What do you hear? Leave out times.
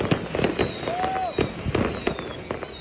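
Fireworks going off.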